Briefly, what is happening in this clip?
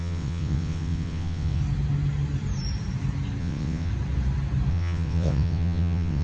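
A steady low motor hum that swells slightly now and then.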